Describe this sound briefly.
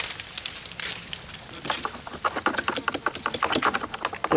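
Dry, rotten wood of a hollow tree stump crackling and crumbling.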